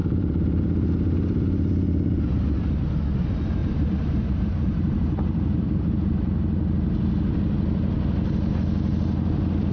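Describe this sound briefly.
Harley-Davidson Fat Boy's air-cooled Evolution V-twin running under way.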